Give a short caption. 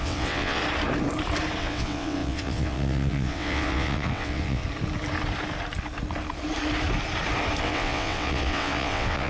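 Mountain bike running fast down a loose dirt trail: a steady rush of wind and tyre noise with a steady hum underneath and occasional knocks as the bike hits bumps.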